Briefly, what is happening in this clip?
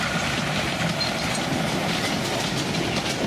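Narrow-gauge steam train running: wheels clattering over the rail joints and the wooden carriage rattling.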